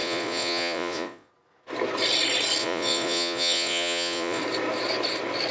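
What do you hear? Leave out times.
Wood lathe running with a steady hum while a turning tool cuts a spinning wooden pestle blank, giving a continuous scraping hiss of shavings coming off.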